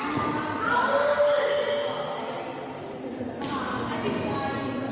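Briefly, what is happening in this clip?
Voices echoing around a large indoor sports hall, with a few sharp thuds of badminton rackets hitting the shuttlecock and players' footsteps on the court.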